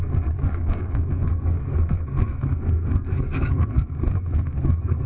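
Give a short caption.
Motorboat running at speed: a steady low engine drone mixed with wind and water noise.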